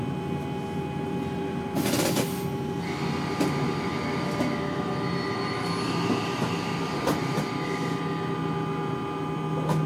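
Inside the driver's cab of a train: a steady hum made of several tones. About one and a half seconds in comes a short, loud burst of hiss, followed by a softer hiss that lasts about five seconds, and a few sharp clicks.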